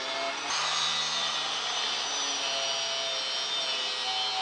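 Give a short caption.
Angle grinder cutting through a steel bearing-support bracket, its motor whine shifting in pitch as the disc bites into the metal.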